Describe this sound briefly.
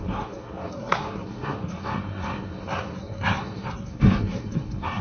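American Staffordshire terrier moving about and climbing onto furniture.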